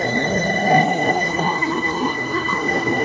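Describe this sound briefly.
Southeastern Class 376 Electrostar electric train pulling away from the platform: its traction motors whine, rising steadily in pitch as it accelerates, over a steady high tone. Later comes a rhythmic clatter of the wheels over the rail joints as the coaches roll past.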